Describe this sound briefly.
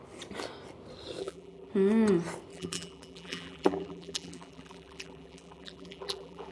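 Chopsticks and spoons clicking and clinking against bowls and a cup while people eat soup.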